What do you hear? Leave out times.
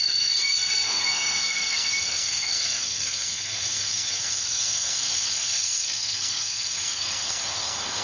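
Intermodal freight cars (double-stack container well cars and trailer flatcars) rolling past, their steel wheels squealing in several long, steady high-pitched tones over the continuous rumble of the train.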